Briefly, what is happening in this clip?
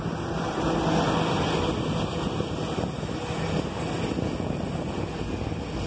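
CSX freight train cars rolling past, a steady rumble of wheels on the rails.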